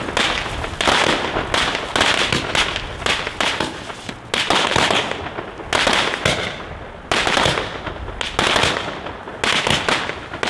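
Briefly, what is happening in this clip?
A 25-shot consumer firework cake firing shot after shot, each a sharp report at uneven intervals.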